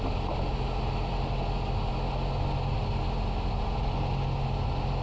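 Car engine idling steadily, warmed up after about twenty minutes of running.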